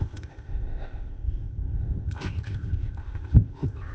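Low rumbling noise of a boat on the water picked up by a head-mounted camera, with handling noise from a landing net and gear on the boat deck. There is a short loud burst of noise about two and a half seconds in and a few light knocks near the end.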